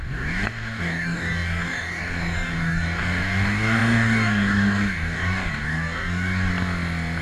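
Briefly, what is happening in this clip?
A motorcycle engine running as the bike rides over sand, its pitch rising and falling with the throttle, with wind rushing over the microphone.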